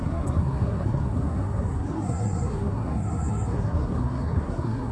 Contención Island Day 38 outer east - Walking to the sounds of Contención Island Day 38 Thursday February 11th
The Poplars High Street Moorfield Little Moor Jesmond Dene Road Osborne Road Mitchel Avenue
Traffic slowed
by snow
and traffic lights
Women sit in cars
talking on phones
A long-tailed tit
flies across the road
pulling its tail behind it
A runner
running with care
England, United Kingdom, 11 February 2021, 10:04